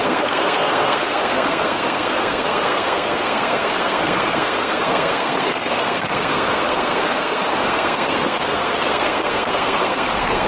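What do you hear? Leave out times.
Shallow rocky stream rushing steadily over stones.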